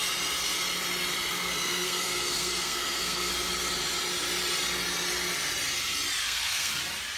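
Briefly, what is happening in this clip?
Jeweler's gas torch flame hissing steadily, with a low machine hum underneath from the casting machine spinning at high speed.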